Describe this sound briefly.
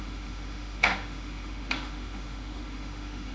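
A steady low hum of room noise.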